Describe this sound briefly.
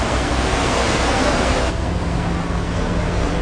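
Wind on the microphone over the sound of waves: a steady hiss with a low rumble underneath.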